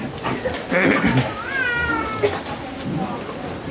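A short, loud, harsh noise about a second in, then a brief high-pitched animal call that glides up and then falls away, a little under two seconds in.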